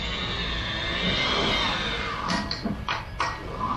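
A steal hand truck being tilted back and handled: a quick run of four or five sharp metal clanks past the middle, over a steady background.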